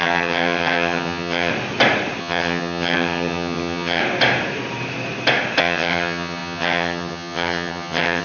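Marker tapping and scraping on a writing board as words are written: irregular sharp taps, two or three a second, each with a short scratch.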